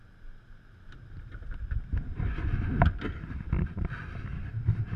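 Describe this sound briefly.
Aluminium fishing boat on a river.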